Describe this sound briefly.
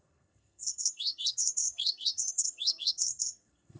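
A great tit singing.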